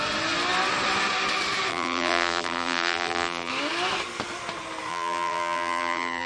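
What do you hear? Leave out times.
Drift cars sliding sideways: engines revving up and down under throttle while the tyres screech.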